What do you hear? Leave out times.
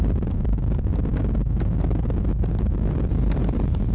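Steady low rumble of road and engine noise heard from inside a car cruising at highway speed.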